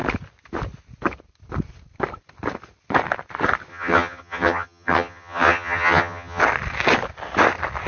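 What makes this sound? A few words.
footsteps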